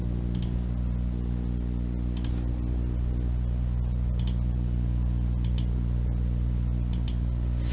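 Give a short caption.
Irregular, sharp computer mouse and keyboard clicks over a steady low hum.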